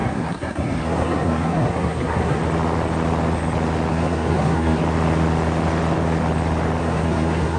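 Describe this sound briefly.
Cessna 172's piston engine and propeller running steadily in flight, a constant hum over a steady hiss.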